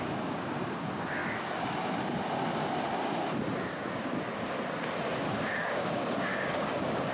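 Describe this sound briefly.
Sea surf washing up the beach in foamy waves, a steady rushing of water.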